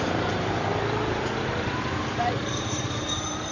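Motorbike engine running at a steady low pitch, with faint talk in the background.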